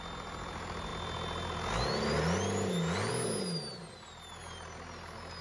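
First-gen Cummins 12-valve turbo diesel inline six in a 1991 Dodge Ram 250, running after ten years of sitting. About one and a half seconds in it is revved twice in quick succession, louder, while a high turbo whistle climbs and then slowly winds back down as the engine settles to idle.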